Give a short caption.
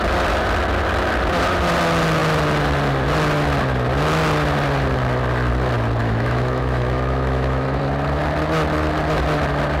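1971 Merlyn Mk20 Formula Ford's 1600 cc Ford Kent four-cylinder engine running hard at racing revs.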